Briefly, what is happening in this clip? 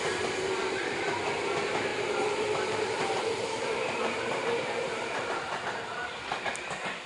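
Electric train running at a station: a whine rising slowly and steadily in pitch over rail rumble.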